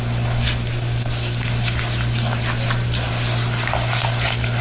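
Eggs, sugar and butter being beaten by hand in a glass bowl: quick, irregular light taps and clinks of the utensil against the glass, over a steady low hum.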